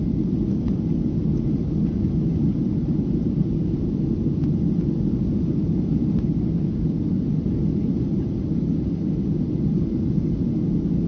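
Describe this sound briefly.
Steady low rumble inside the cabin of a Boeing 737-700 as its CFM56 jet engines run at low taxi thrust and the airliner rolls slowly along the runway.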